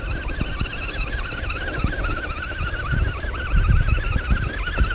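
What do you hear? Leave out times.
Electric motor and gearbox of an FTX radio-controlled rock crawler whining, the pitch wavering quickly up and down as the throttle is worked. Wind rumbles on the microphone, with scattered low knocks of the truck on the rocks.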